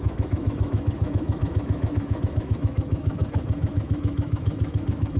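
Small long-tail boat engine running at low speed with a steady, even putter of about seven to eight beats a second.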